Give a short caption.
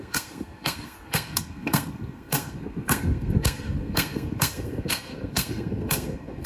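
Hand hammer striking a red-hot steel knife blank, forged from aircraft-bolt steel, on a small round steel anvil stake.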